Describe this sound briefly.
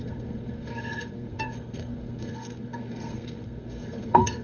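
Stainless steel chopsticks tapping and scraping against a nonstick frying pan and a ceramic plate as toasted bread cubes are pushed onto the plate, with light clinks throughout.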